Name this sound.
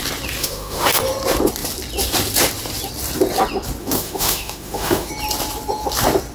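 footsteps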